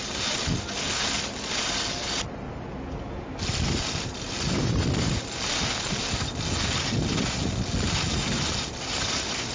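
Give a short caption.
Hoist chain and the metal launcher hardware clicking and rattling as a Rolling Airframe Missile is lowered into its launcher, with wind on the microphone. There are a few heavier low thumps.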